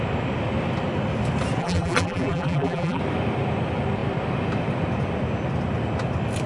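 Steady engine and road noise of a lorry at cruising speed, heard from inside its cab, with one faint click a little under two and a half seconds in.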